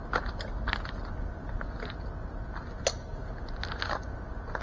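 Small clicks and scuffs from hands handling an FPV drone that rests on the ground, over a faint low rumble. The sharpest click comes a little past two and a half seconds in.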